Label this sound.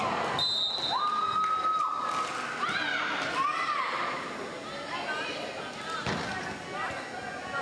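volleyball game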